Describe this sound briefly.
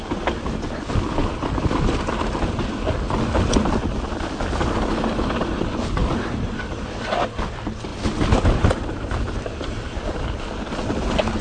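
YT Jeffsy full-suspension mountain bike descending a dry, rocky dirt trail: tyres rolling over dirt and rock with a steady low rumble, and the bike rattling with frequent sharp knocks as it hits bumps.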